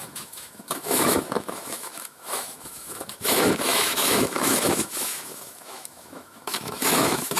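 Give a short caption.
Snow shovel scraping and scooping deep snow in irregular strokes, some in quick runs, with short pauses between.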